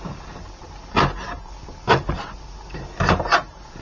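Kitchen knife cutting through broccolini stems onto a cutting board: a few separate sharp chops, the first the loudest.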